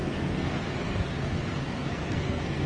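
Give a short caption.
Wind buffeting the microphone over steady outdoor sea noise.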